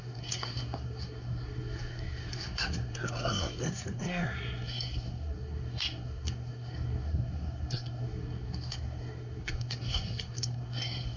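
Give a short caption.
A metal spoon tapping and clicking in a metal cup of thick cornstarch-and-glue paste, in scattered light clicks over a steady low hum.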